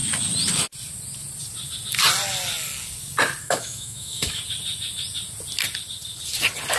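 Baitcasting rod and reel handled during a cast to the water: a swishing swell about one and a half seconds in, then a few sharp clicks from the reel, over a faint steady high insect drone.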